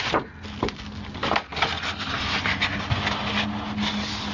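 Fingernails scratching and brushing across the paper of an old calendar, with two sharper clicks, the loudest about one and a half seconds in, over a low steady background hum.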